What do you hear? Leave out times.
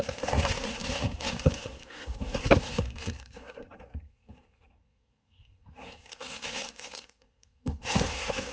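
Plastic packaging wrap crinkling and rustling around a handheld garment steamer as it is handled in its cardboard box, in three bursts.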